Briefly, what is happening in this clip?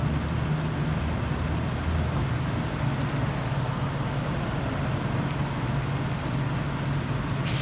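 Diesel engines of Spartan Gladiator fire trucks idling with a steady low rumble, with short air-brake hisses several times.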